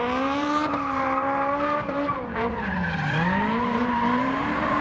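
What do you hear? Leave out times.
A car engine revved hard and repeatedly.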